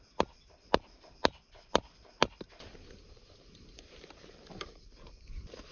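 Footsteps on dry ground and undergrowth, sharp and even at about two a second for some three seconds, then quieter rustling and handling of fishing rods in a rod bag.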